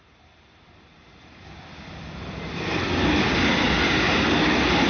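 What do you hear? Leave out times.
JR Central 313 series electric train passing over a level crossing.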